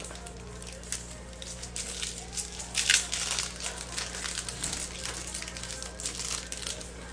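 Crinkling and rustling as a silver foil card-pack wrapper and a cardboard card box are handled, loudest about two and a half seconds in.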